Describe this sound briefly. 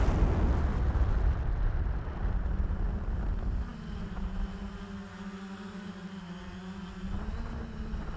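The six brushless motors and 10-inch propellers of a DJI F550 hexacopter running, heard from a camera mounted on the frame.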